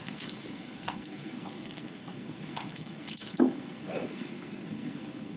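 Small metal bell on a cat's collar jingling in a short cluster about three seconds in, with a few soft clicks before it.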